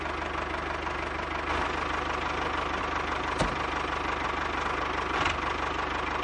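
Miniature DIY model tractor running steadily as it drives, an even engine-like sound with a fine fast rhythm and a steady low hum, with one sharp click about halfway through.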